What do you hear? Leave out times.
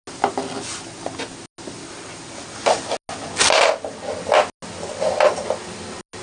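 Scrapes and knocks of a hard bone-shaped dog biscuit dragged across a laminate floor by a hamster, irregular and scattered.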